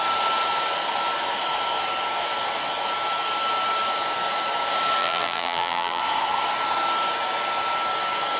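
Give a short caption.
Hand-held hair dryer blowing steadily.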